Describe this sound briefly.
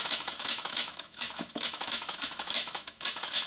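Manual typewriter typing in bursts of rapid key strikes with short pauses between them.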